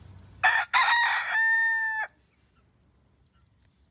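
A rooster crowing once, loud and close, starting a little over half a second in. The crow lasts about a second and a half: a short first note, a brief break, a rougher middle stretch, then a drawn-out final note that cuts off sharply.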